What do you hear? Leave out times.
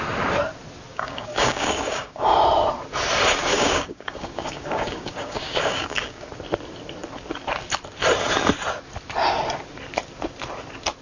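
Close-up eating sounds of ramen noodles and sausage from Korean army stew.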